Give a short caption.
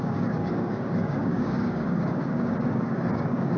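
Car ferry under way: its diesel engines run as a steady, loud rumble, mixed with water churning in the propeller wake.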